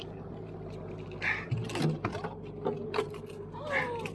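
Evinrude outboard motor running steadily with a low hum, with scattered short clicks and knocks from the hooked fish and lure being handled at the stern.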